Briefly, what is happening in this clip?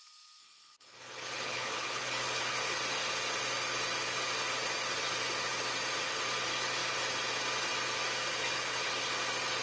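1982 Colchester 1800 manual lathe running at about 1300 RPM, taking a finishing pass on a tellurium copper rod: a steady mechanical sound with many held tones over a low hum.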